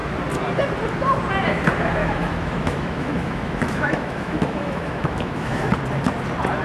Minle Rd., Zhonghe Dist., New Taipei City - Small basketball court
Small basketball court
Sony Hi-MD MZ-RH1 +Sony ECM-MS907